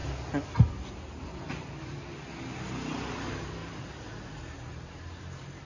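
A metal hoe blade being handled in a car's trunk, with one sharp knock about half a second in and a few faint clicks, over a steady low hum.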